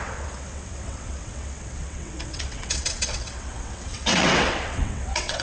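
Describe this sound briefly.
Bows being shot at an indoor archery range.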